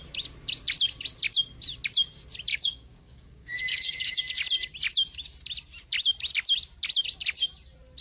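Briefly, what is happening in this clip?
Bar-winged prinia (ciblek) singing.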